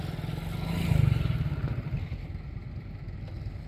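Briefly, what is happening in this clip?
A motorcycle engine idles among people's voices.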